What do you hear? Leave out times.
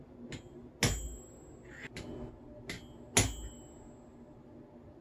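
Small hammer tapping a center punch on a brass plate against an anvil.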